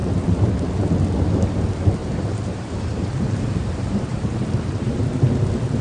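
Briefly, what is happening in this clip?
Steady rain falling.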